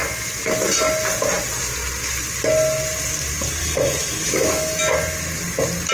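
Oil sizzling as sliced onions, whole spices and garlic–green chili paste fry in an aluminium pot. A metal spoon stirs them, knocking against the pot about once a second, and each knock rings briefly.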